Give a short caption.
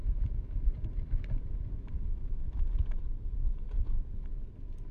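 Wind buffeting the microphone of a camera on a moving bicycle: a low rumble that swells and falls in gusts.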